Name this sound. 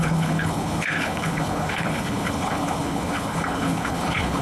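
screws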